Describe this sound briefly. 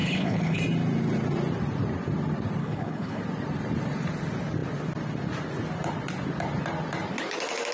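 Hammer strikes on a steel drift driving a ball bearing into a motorcycle wheel hub.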